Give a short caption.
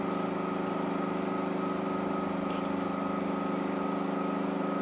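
Bottom-load water cooler's bottle pump running with a steady, even hum while priming the cold side. It is drawing water up from the bottle and has not yet delivered a steady stream.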